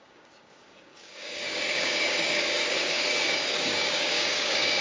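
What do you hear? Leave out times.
Random orbital sander running on a cover plate with a Makita dust extractor drawing through its hose.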